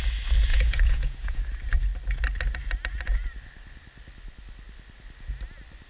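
Wind buffeting the microphone with a heavy rumble, easing off about three seconds in, over clicks and crunches of boots and harness gear on packed snow.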